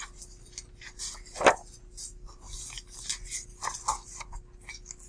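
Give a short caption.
Paper rustling and handling with scattered small knocks and clicks, over a faint steady hum.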